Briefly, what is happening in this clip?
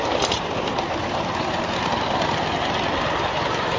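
A 5 inch gauge live steam locomotive and its riding car running along the rails with a steady clatter, with a few short clicks.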